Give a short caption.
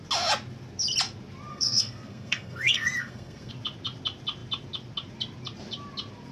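Rose-ringed parakeet calling: several loud short squawks and chirps that sweep up and down in pitch.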